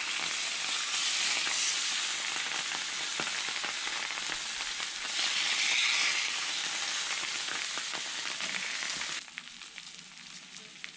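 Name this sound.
frying fish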